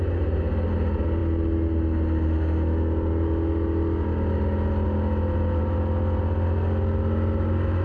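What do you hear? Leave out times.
Race car engine running hard at racing speed, loud and unbroken, its pitch falling and climbing again several times over a heavy steady low rumble.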